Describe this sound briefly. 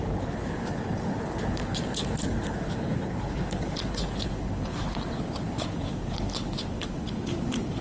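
European hedgehog chewing mealworms: irregular, sharp crunching clicks.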